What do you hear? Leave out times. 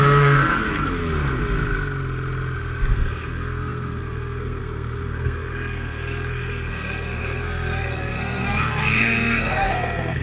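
Snowmobile engine easing off from speed to a steady idle.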